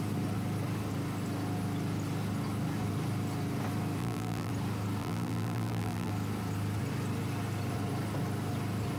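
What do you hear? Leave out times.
Autopia ride car's small gasoline engine running steadily at a constant pace, heard from the seat.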